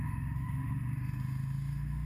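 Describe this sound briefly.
Motorcycle engine running under way.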